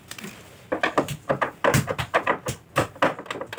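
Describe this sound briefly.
Plastic back cover of an LG slim CRT television being unscrewed and pulled off: irregular clicks, small metallic clinks and knocks of screws and plastic being handled.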